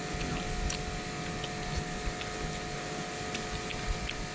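Steady machine hum with a faint constant whine in it, and a few light clicks of chopsticks and a metal spoon against a noodle bowl during eating.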